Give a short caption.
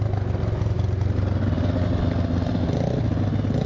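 300 cc two-stroke enduro motorcycle engine being ridden, its revs repeatedly climbing and dropping as the throttle is worked, with wind and riding noise on the bike-mounted microphone.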